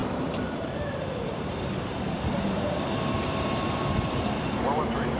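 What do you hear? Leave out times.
Steady highway traffic noise with indistinct voices of people nearby.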